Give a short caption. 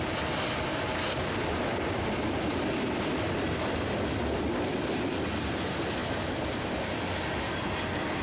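Freight train of tank cars and covered hoppers rolling past close by: a steady, loud rumble of steel wheels on rail, with clickety-clack as the wheels cross the rail joints.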